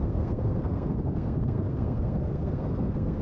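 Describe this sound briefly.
Steady road and wind noise of a car driving at highway speed, an even low rumble without changes.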